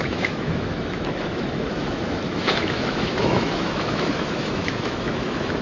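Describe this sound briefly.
Steady wash of wind and waves, with wind buffeting the microphone, and a few faint clicks scattered through it.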